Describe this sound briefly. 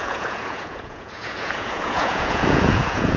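Stand-up paddleboard being paddled on calm sea: the paddle blade dipping and swishing through the water, with small splashes and drips.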